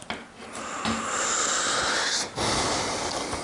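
A man breathing heavily close to a clip-on microphone: a long breath in that stops sharply, then a slow breath out that fades. A few small clicks come before it.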